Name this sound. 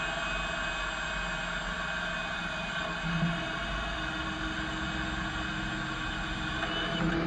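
machine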